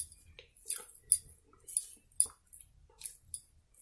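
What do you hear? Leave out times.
Eating rice and dried-fish curry by hand.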